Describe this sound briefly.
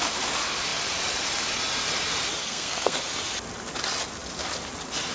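Water from a sink spray nozzle hissing and splashing onto green grapes in a perforated stainless-steel colander.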